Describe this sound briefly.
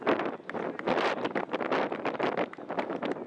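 Wind buffeting the camera microphone in uneven gusts.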